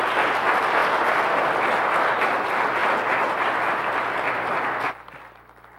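Congregation applauding, many hands clapping steadily, stopping fairly suddenly about five seconds in.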